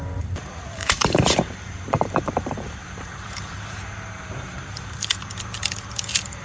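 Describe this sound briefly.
Wooden beam struck with a heavy stone to split it for firewood.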